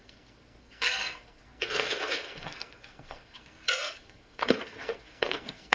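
Dry kibble scooped from a plastic canister and poured into metal pet bowls: several short bursts of rattling kibble. A sharp click near the end as the canister lid goes back on.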